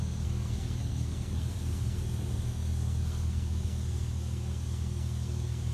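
High-pressure water spray of a PDQ Laserwash 360 Plus touchless car wash hitting the car during its pressure-wash pass, heard from inside the cabin as a steady rush over a steady low hum.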